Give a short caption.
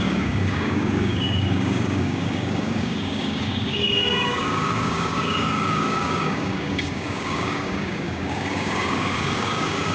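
Street traffic running steadily.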